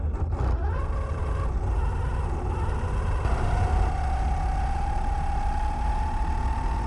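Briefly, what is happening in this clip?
Electric RC buggy (Kyosho Inferno MP9e) driving on asphalt, heard from a camera fixed to its body.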